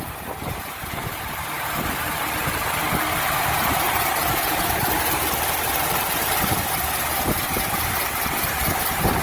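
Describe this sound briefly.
Volkswagen Passat GTS engine idling steadily, with wind and handling noise on a handheld phone microphone and a few short knocks.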